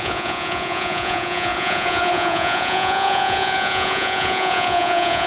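TFL Hobby Short Blade electric RC speedboat's 36 mm brushless motor (1620 KV, on a 4S battery) running at speed: a steady high whine that rises a little in pitch about two and a half seconds in and then eases back, over a rushing hiss.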